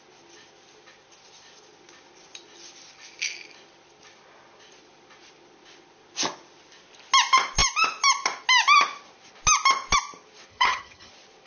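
A Yorkshire terrier biting a plush penguin squeaky toy. After faint rustling there is one squeak about six and a half seconds in, then a quick run of squeaks and three more single squeaks.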